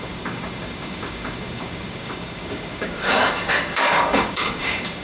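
Things being handled at a dining table in a quiet room: faint light ticks, a short rustle a little past two and a half seconds in, then two sharp clacks about half a second apart.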